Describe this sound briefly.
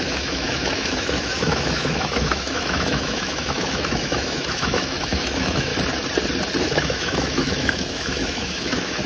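A boxful of small battery-powered self-righting toy cars running at once: the steady whir of their tiny electric motors, with a dense clatter of plastic wheels and bodies knocking into each other and the cardboard box.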